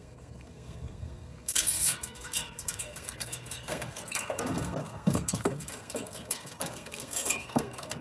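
Belitronic jigging machine hauling a string of mackerel feathers in over a metal roller and stripper box. From about two seconds in there is a dense, rapid clicking and clinking as hooks and line run over the roller, with a few heavier knocks in the middle.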